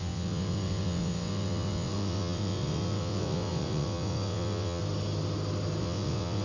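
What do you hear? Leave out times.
Wood-Mizer LT70 bandsaw mill running steadily while its band blade saws a board off a sassafras log.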